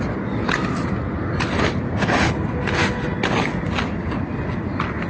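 A small plastic toy shovel scraping and digging into loose soil: faint, irregular scrapes and scoops, one every half second or so.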